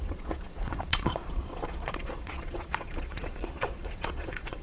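Close-miked eating sounds: chewing Chinese glass noodles, with many small wet, sticky mouth clicks and smacks.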